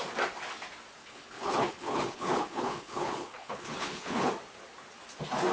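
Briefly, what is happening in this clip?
Short bursts of rubbing and scraping as a cardboard furniture unit is brushed with paint and shifted upright on a wooden worktable.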